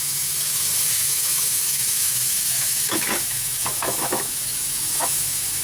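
Diced luncheon meat and chopped garlic chive flowers sizzling steadily in a nonstick frying pan. From about halfway through, wooden chopsticks clack against the pan in short clusters as the food is stirred.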